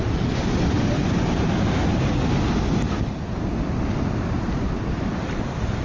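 Ocean surf breaking and washing up the beach in a steady rush, with wind buffeting the microphone; the noise eases a little about two and a half seconds in.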